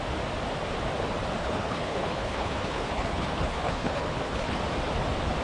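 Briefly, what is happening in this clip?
Steady rushing of water pouring over a small waterfall (weir), a constant even roar of falling water.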